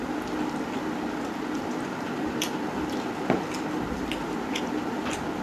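Fingers mashing and mixing rice with fish curry on a steel plate: wet squishing with scattered light clicks, and one sharper knock about three seconds in.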